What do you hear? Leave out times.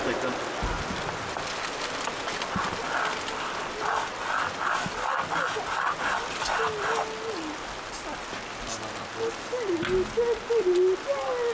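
PVC pipe and elbow fitting being handled and knocked.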